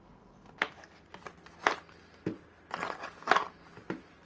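Cardboard accessory boxes and kit being handled on a desk: a string of short knocks, taps and rustles as things are picked up and set down, the loudest about three and a half seconds in.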